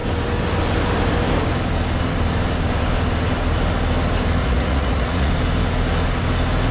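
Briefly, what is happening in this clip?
Heavy lorry's diesel engine running steadily under load on an uphill climb, heard from inside the cab as a constant low drone.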